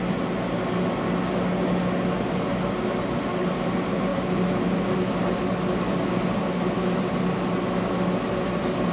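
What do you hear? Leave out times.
Midtronics GR8 battery charger and tester humming steadily while it self-tests the battery before charging.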